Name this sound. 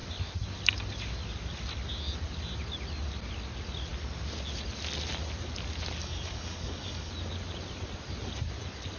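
bow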